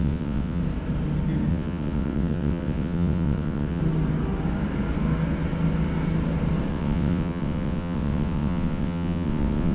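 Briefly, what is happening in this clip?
Bass boat's outboard motor idling.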